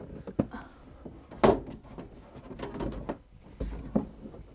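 Scattered knocks and bumps from an over-the-range microwave being held up against and worked into its cabinet, the loudest about one and a half seconds in.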